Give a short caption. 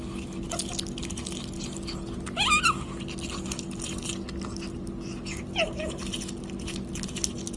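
A pet otter chewing corn kernels, with many small clicks throughout.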